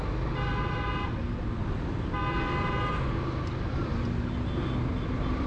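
A vehicle horn honks twice, each blast well under a second, over the steady rumble of a motorcycle riding through traffic.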